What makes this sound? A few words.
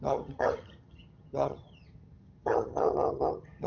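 dog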